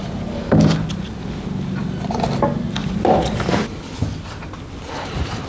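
A few sharp knocks and light handling sounds of a phone, pen and books on a desk: one knock about half a second in, then three more between about two and a half and three and a half seconds in.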